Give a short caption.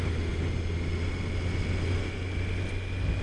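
A 2019 Kawasaki Z900's inline-four engine running steadily under way, its engine speed rising and falling a few times.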